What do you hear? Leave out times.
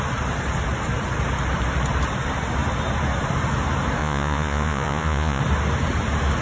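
Steady road-traffic noise from idling engines in stopped traffic: an even low engine rumble with a hiss of traffic above it. There are no distinct events.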